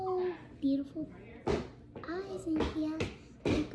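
A child's high voice making wordless sounds, broken by about four sharp knocks as a plastic baby doll is handled.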